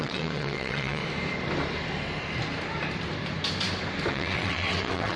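Komatsu PC78UU excavator's diesel engine running steadily, with scattered knocks and clatter over it.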